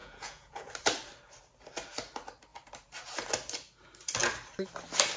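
Irregular clicks, taps and light knocks of small cardboard perfume boxes and glass perfume bottles being handled, opened and set down.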